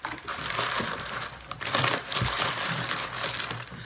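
Plastic air-pillow packing crinkling and crackling as it is handled and pulled out of a shipping box, with a soft bump about halfway through.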